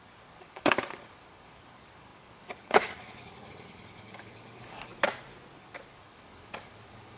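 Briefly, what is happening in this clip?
Sharp, spaced-out clacks of a 7.4-inch freestyle skateboard's wooden deck and wheels hitting asphalt as freestyle tricks are flipped and landed. There are about six knocks.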